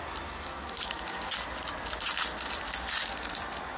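Crinkling of a foil trading-card pack wrapper being handled and torn open, in several short crackly bursts over a couple of seconds.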